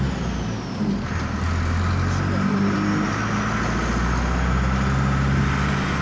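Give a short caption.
The air-cooled Deutz diesel engine of an Otokar M-2000 bus, heard from inside the bus and called noisy.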